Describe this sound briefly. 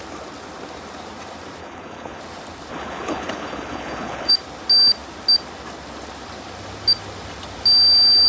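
Multimeter's continuity beeper sounding as the probes touch a popcorn maker's heating element: four short, broken beeps.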